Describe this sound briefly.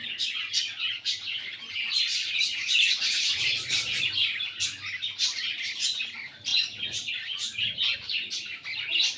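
A flock of young budgerigars chirping all together, a dense, unbroken chatter of many overlapping high chirps.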